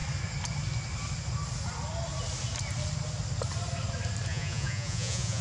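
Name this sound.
outdoor ambience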